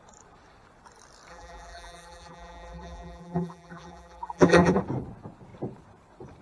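Water splashing and knocks at the side of a small rowboat while a hooked trout is fought next to the boat. The loudest splash comes a little under five seconds in, with smaller ones about a second before and two seconds after.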